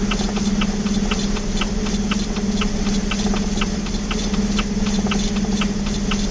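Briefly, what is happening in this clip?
A steady low hum with a fast, even ticking running through it.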